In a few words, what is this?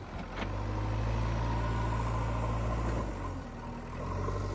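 backhoe loader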